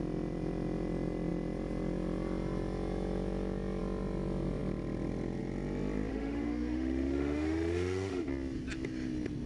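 Small sport motorcycle with an aftermarket full exhaust running under wind noise. It pulls through a gear with rising revs for about three seconds, then the revs drop sharply near the end at a gear change, and it settles back to a steady note.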